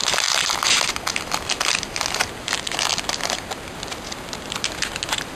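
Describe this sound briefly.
Foil Pokémon trading-card booster pack crinkling in the hands as it is torn open, in irregular bursts.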